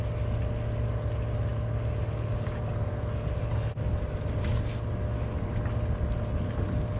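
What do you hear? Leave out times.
Fishing boat's engine idling with a steady low hum.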